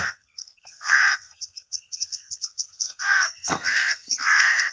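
Crows cawing, about five short harsh caws over a steady high chirping. Two dull thuds of a mattock striking the dry ground, one right at the start and one just under four seconds in.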